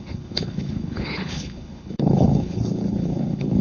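Maine Coon kitten purring: a low, steady purr that starts suddenly about two seconds in, after a couple of seconds of faint soft rustling.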